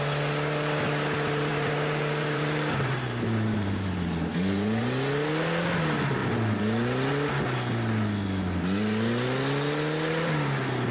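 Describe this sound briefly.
UAZ off-roader's engine revving under load in a muddy, icy creek.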